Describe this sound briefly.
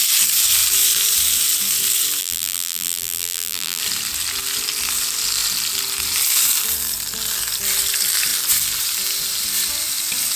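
Food sizzling in a hot cast-iron pot over an open fire.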